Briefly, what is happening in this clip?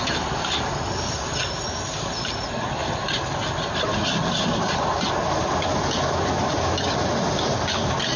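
Fried rice sizzling in a hot wok while a metal spatula stirs and tosses it, scraping and clanking against the wok many times.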